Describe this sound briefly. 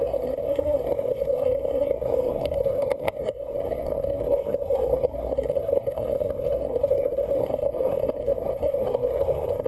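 Cyclocross bike in motion: a steady rush of wind and tyre noise, crossed now and then by short clicks and rattles from the bike.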